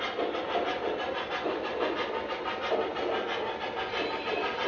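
O gauge model train cars rolling steadily past on metal track, a continuous rumble of wheels on rail with light repeated clicking.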